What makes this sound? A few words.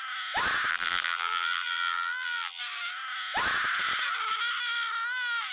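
man screaming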